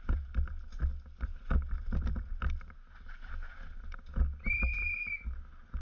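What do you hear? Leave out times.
Downhill mountain bike descending at speed, heard from a helmet camera: wind buffeting on the microphone, with constant rattling and knocks as the bike hits steps and rough ground.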